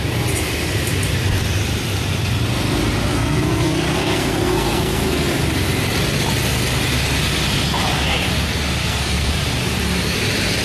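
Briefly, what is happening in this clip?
Street traffic: a steady low rumble of passing vehicles.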